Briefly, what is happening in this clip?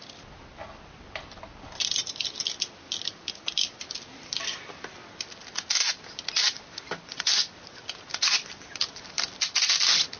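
Metal hand tools clicking and clinking in quick, irregular runs as bolts and fittings are undone on the intake manifold of an Audi 5.2 V10.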